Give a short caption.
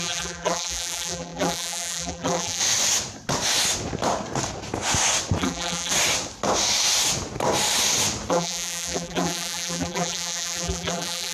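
A broom sweeping a concrete floor.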